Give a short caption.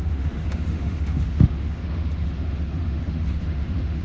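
A vehicle running, heard from inside its cabin as a steady low rumble.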